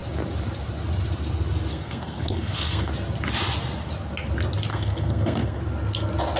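Running and splashing water with a few light clicks, over a low steady hum.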